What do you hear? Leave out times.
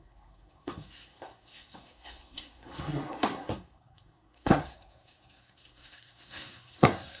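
Glass baking dishes and a bowl knocking and clinking on a wooden table as raw meat is unpacked into them, with three loud knocks, two of which ring briefly.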